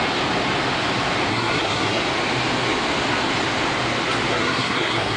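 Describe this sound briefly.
Metro-North electric multiple-unit commuter train running past at speed, a continuous loud rolling rush of wheels on rails.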